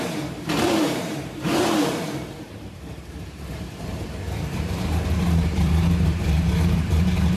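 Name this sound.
car engine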